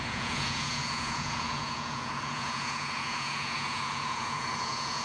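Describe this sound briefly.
Dassault Mirage 2000 fighter's single SNECMA M53 turbojet running at ground idle or taxi power: a steady jet roar with a high whine.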